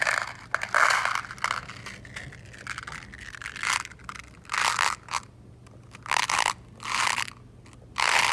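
Small Czech glass melon beads rolling and rattling inside a round clear plastic container as it is tilted, in a string of short bursts.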